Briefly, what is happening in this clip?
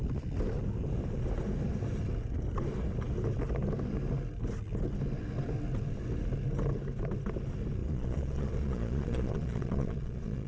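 Steady wind rumble on the microphone of a chest-mounted camera on a moving mountain bike, mixed with tyre noise on a dirt trail and scattered knocks and rattles from the bike over rough ground.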